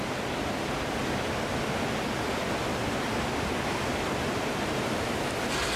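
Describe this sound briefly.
Steady rush of white-water river rapids.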